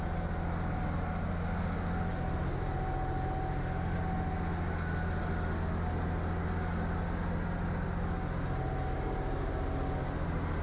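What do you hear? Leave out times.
Massey Ferguson 254S tractor's diesel engine running steadily under mowing load, heard from inside the cab, with a deep even hum.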